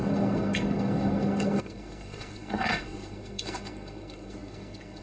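A wooden spatula knocks against a ceramic plate as pasta is served: a faint click about a second in and a louder knock about three seconds in. A steady low hum runs underneath and stops about two seconds in.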